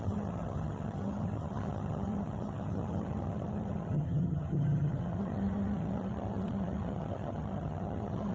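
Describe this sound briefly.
Steady hum and rush of industrial plant machinery and ventilation.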